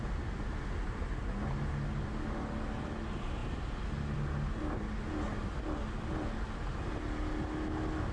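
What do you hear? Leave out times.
2019 Dodge Charger 392 Daytona's 6.4-litre HEMI V8 with a loud exhaust, heard from inside the car under acceleration.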